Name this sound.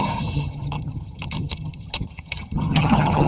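underwater bubbles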